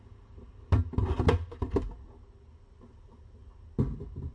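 Sharp knocks and rustling: a cluster of them about a second in, then another sharp one about four seconds in.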